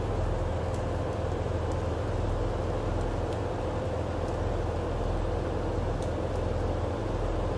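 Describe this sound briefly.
Steady low drone of a ship's engines and machinery, with a constant hum held over it and no change in level.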